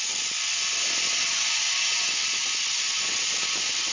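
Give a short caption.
Zip line trolley pulleys running along the steel cable: a steady high hiss with a faint whine that holds at one level throughout.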